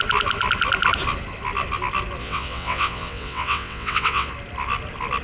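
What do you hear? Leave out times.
A frog calling faintly.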